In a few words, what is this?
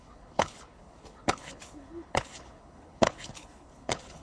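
marching boots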